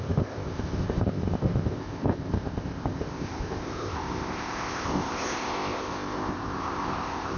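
A steady rushing noise with scattered low crackles and rumbles in the first half, growing smoother and a little fuller toward the end.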